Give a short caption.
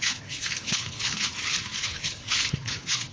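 Small plastic bags of diamond-painting drills crinkling and rustling as they are picked up and moved around by hand, in quick irregular crackles.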